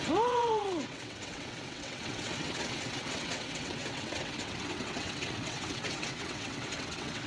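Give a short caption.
Small hailstones pelting down steadily in a thunderstorm: a dense hiss with many fine ticks of stones hitting the ground and paving.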